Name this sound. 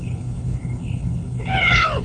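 cat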